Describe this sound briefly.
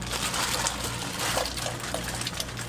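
Metal pans and utensils clattering and scraping at a snack-stall cooking station, over a steady low hum.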